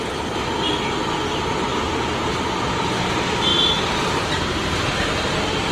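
Malpuas deep-frying in a wide kadhai of hot oil: a steady sizzle, with road traffic in the background and two light clicks shortly after the start.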